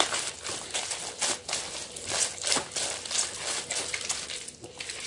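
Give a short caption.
Gloved hands working chili paste into salted napa cabbage leaves and packing the halves down: faint wet squishing with a crisp crinkling and crackling of the leaves.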